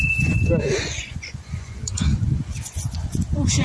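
Indistinct talking and laughter from a group of young men, with one high steady tone lasting about a second at the very start.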